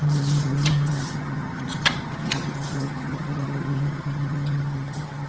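Paper and sticker-sheet handling, rustling with a few short crinkles as stickers are peeled and pressed onto planner pages. Under it runs a low hum that shifts in pitch a couple of times.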